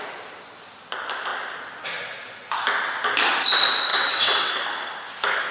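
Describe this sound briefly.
Table tennis ball in play: rapid series of sharp clicks as the ball is hit by the bats and bounces on the table during rallies, with short pauses between points.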